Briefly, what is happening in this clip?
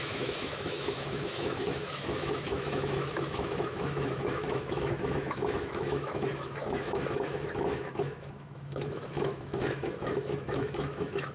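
Tomato paste sizzling as it hits the hot fried masala in a metal pot.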